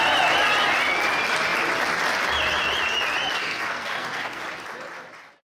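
Audience applauding, with voices calling out over it, fading out and cutting to silence about five and a half seconds in.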